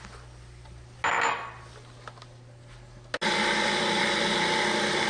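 Mushroom stems tipped into a food processor bowl with a brief clatter about a second in, then the food processor's motor starts more than halfway through and runs steadily, mincing the stems.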